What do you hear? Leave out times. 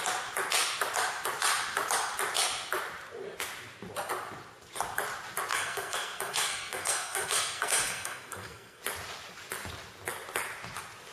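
Table tennis rally.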